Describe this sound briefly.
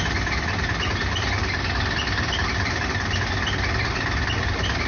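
Truck engine idling steadily.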